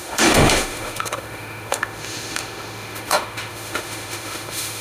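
A heavy thump about half a second in, then a few sharp plastic clicks spread over the next three seconds, as hands fit batteries and the back cover into a portable radio.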